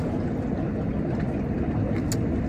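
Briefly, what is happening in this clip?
Steady low wind noise on the microphone.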